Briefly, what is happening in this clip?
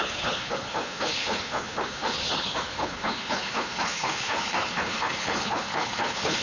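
GWR King class steam locomotive No. 6023 King Edward II working toward the listener. Its exhaust beats form an even, quick rhythm that grows steadily louder, with steam hissing from the cylinders.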